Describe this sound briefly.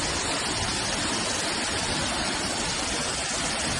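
Steady, loud rush of a tall waterfall cascading down rock faces and over boulders at close range.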